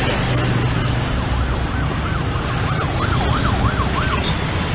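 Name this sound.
road traffic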